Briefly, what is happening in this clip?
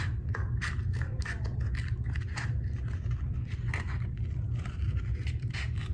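Scissors snipping through a painted cardboard toilet paper roll, a quick series of short cuts as the tube is cut in half.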